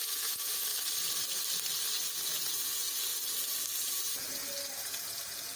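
Sliced onions and ginger-garlic paste sizzling in hot oil in a pressure-cooker pot as they are stir-fried with a ladle. It is a steady hiss that eases slightly about two-thirds of the way in.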